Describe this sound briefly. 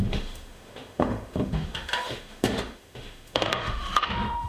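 Kitchen things being set down and moved on a wooden worktop: a yoghurt tub, a metal box grater, a ceramic bowl and a chopping board, making a series of separate knocks and clatters.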